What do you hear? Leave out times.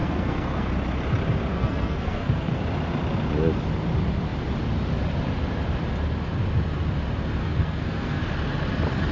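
Busy street traffic, with vans and cars driving past close by, making a steady traffic noise.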